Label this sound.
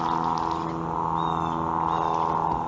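trolling motor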